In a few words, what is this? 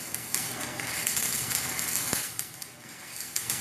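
welding arc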